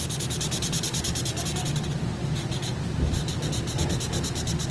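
Felt-tip marker scribbling back and forth on paper, colouring in an area with quick, even strokes, pausing briefly about two seconds in.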